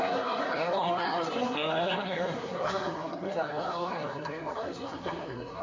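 Indistinct chatter: several voices talking over one another, with no clear words.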